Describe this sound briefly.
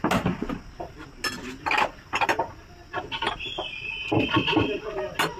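Glassware being set down and moved on a wooden bench: a series of light clinks and knocks, glass against glass and wood.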